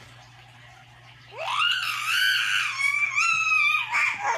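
A baby's long, high-pitched squeal, starting about one and a half seconds in: it rises in pitch, wavers, then drops away and stops near the end.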